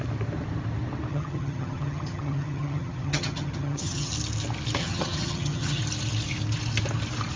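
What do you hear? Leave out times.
Tap water running into a kitchen sink as sliced snail meat is rinsed by hand in a plastic bowl and colander.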